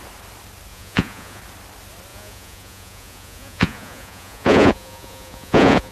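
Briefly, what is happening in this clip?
Machine guns firing on a 1936 film soundtrack: five scattered single shots.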